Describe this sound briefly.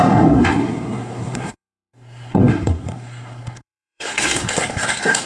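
Several short bursts of clattering and clanking, cut off abruptly between clips.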